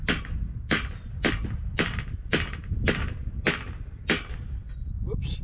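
Hammer blows on the end of a camper awning tube, a steady series of sharp strikes about two a second, working an end cap off. Wind rumbles on the microphone underneath.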